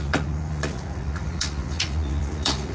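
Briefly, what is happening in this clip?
A handful of sharp clicks and knocks as a car radiator and its fittings are handled and seated in the front core support.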